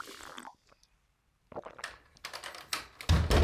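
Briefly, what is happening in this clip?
A few light clicks and knocks.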